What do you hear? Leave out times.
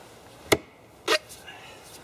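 Axe chopping into a tree stump's taproot.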